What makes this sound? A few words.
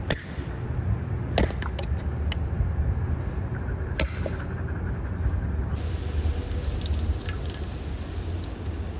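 chopping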